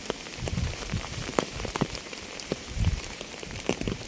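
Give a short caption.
Steady rain, an even hiss full of quick individual drop ticks.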